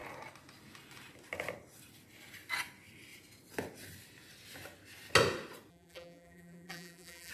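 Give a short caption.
A knife cutting through steamed idli knocks and scrapes against the steel idli plate: about six irregular clinks.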